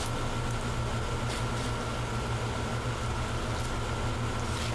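Steady low hum of a room air-conditioning unit, with a thin steady whine above it. Faint crinkles of a plastic fork wrapper being torn open come about one and a half seconds in and again near the end.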